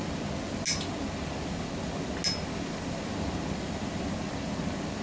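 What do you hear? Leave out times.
Steel toenail nippers snipping a toenail.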